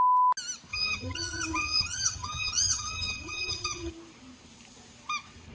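A steady test-tone beep for about half a second, then a rubber squeaky ball squeaking over and over as a golden retriever chews it, about ten squeaks in three seconds, with one more short squeak about five seconds in.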